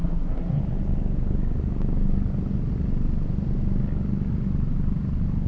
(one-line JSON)
{"title": "Lake Biwa Shoreline, Kusatsu-shi, Shiga-ken, Japan - Helicopters", "date": "2018-08-11 10:45:00", "description": "Soundscape dominated by three helicopters circling overhead and to the southwest of the Lake Biwa shoreline in Kusatsu. The helicopters appeared to be assisting in a police investigation. Audio was captured by a Sony PCM-M10 recorder and two Micbooster Clippy omnidirectional mics attached to a bicycle handelbar bag for a quasi-binaural sound image.", "latitude": "35.06", "longitude": "135.93", "altitude": "85", "timezone": "GMT+1"}